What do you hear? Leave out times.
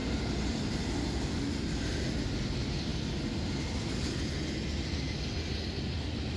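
Double-stack intermodal freight train's container cars rolling past, their steel wheels running on the rails in a steady, loud rumble.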